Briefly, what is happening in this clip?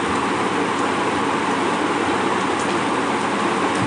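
Steady background noise, an even hiss-like hum with no speech.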